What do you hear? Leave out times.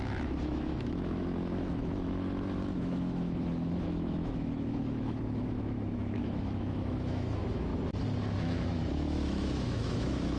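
Quad bike engine running hard close to the microphone, its pitch rising and falling as the throttle is worked on a dirt road.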